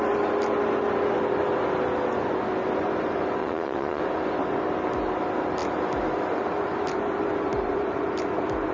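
Ford Bronco running at a steady pace on a dirt trail: an even engine and road hum that holds one pitch throughout, with a few faint clicks.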